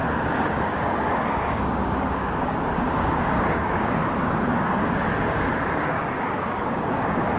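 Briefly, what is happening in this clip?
Road traffic: cars passing one after another.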